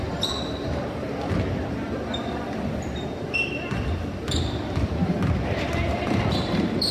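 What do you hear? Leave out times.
Basketball game in a gymnasium: sneakers squeak on the hardwood court in short high chirps and the ball bounces, over a steady murmur of spectators' voices.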